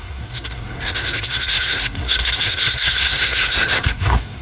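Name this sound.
marker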